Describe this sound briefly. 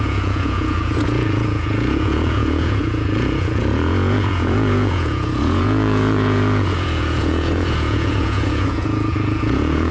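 ATV engines running, their pitch rising and falling again and again as the throttle is opened and closed, over a steady low engine drone.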